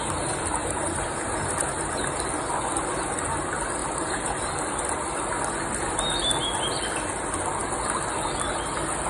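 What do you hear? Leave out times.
Steady high-pitched chirring of an insect chorus, like crickets.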